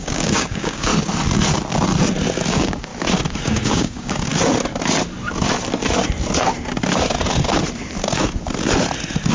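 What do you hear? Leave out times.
Footsteps crunching through cold, packed snow.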